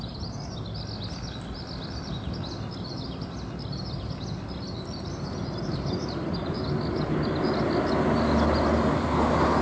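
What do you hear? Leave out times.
Outdoor ambience: many small birds chirping continuously in the background over a low steady rumble.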